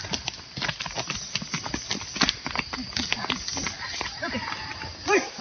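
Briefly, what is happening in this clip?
Cattle walking past on a dirt track, their hooves clopping and knocking.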